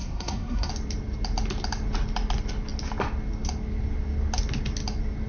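Typing on a computer keyboard: a run of irregular, light key clicks, faint over a steady low hum.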